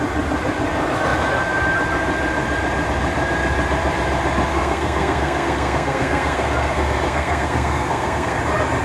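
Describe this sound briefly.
Sotetsu 7000 series electric train running on the rails: a steady rumble with wheel clatter.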